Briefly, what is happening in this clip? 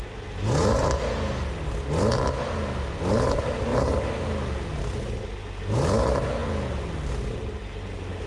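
Range Rover Sport SVR's 5.0-litre supercharged V8 exhaust.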